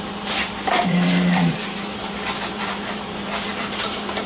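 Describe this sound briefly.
Small knocks, taps and clatter of tools and foam-board pieces being handled on a wooden table.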